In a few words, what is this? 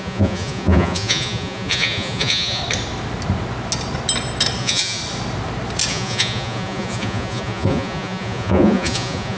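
wrench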